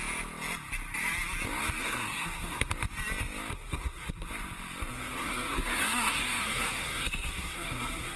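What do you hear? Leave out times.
Motocross bike's engine revving up and dropping off again and again as it is ridden over the track, its pitch climbing and falling with each burst of throttle and gear change. Sharp knocks and rattles come through every so often over the bumps.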